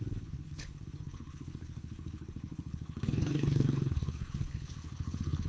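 Kawasaki KLX110 pit bike's small single-cylinder four-stroke engine running, revving up briefly about three seconds in as the bike is ridden off.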